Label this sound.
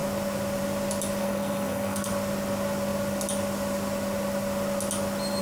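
computer mouse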